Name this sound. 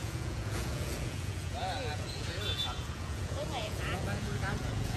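motorbike traffic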